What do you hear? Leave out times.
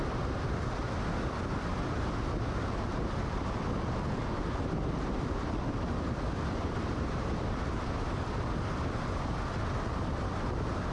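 Steady road and wind noise of a vehicle driving at highway speed, an even rushing sound that does not change.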